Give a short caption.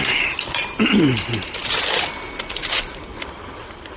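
A conductor's mechanical ticket machine being worked by hand to print and issue a bus ticket.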